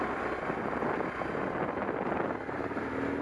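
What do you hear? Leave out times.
An engine running steadily, its low hum shifting in pitch now and then, with wind noise on the microphone.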